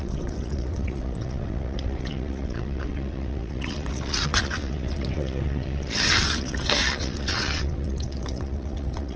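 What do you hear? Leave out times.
Chopsticks mixing saucy cold noodles in a paper bowl.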